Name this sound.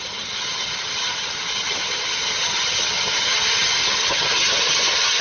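firework fountain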